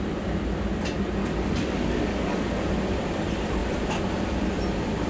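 Steady low rumble and hum inside a car of the Toronto Pearson Link Train, a cable-hauled airport people mover, with a few brief high ticks.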